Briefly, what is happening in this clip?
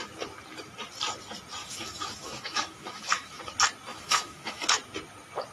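A person chewing a mouthful of rice, omelette and raw vegetables eaten by hand, heard close and faint.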